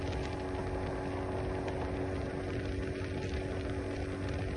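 Yamaha 20 hp four-stroke outboard motor running at a steady speed, pushing a small speedboat across the water, its drone holding one pitch over the rush of spray and wake.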